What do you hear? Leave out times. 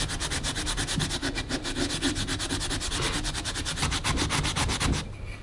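A red abrasive pad scrubbing the cast-iron body of a Stanley Bedrock No. 608 plane, rubbing back and forth in three bouts with short pauses between. The first bout has fast, even strokes.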